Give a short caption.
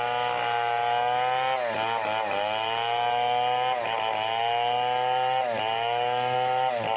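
Two-stroke Stihl chainsaw cutting through a log at high revs.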